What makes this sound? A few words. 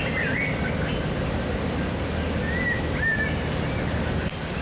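birds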